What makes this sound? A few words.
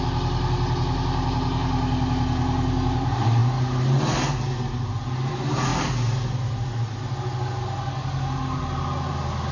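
car engine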